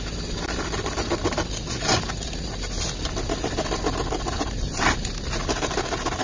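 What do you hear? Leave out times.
A blade scraping and cutting through the rubber of a used motorcycle tyre's bead in repeated strokes, splitting it open to free the steel bead wire inside.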